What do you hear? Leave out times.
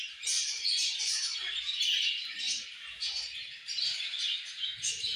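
A flock of budgerigars chattering.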